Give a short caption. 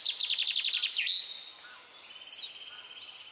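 Birdsong.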